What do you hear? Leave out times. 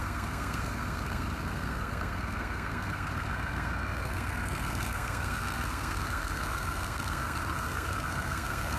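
Ford C-series E-One fire truck's diesel engine running steadily while it drives the pump.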